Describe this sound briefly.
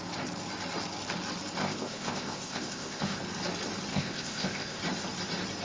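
Puffed snack food extruder running steadily under load as it extrudes puffs: a constant hum of the electric motor and extruder with a dense crackle of small clicks.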